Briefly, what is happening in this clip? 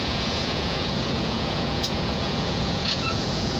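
Diesel-electric locomotive standing at idle close by, its engine giving a steady, unchanging hum and rush throughout.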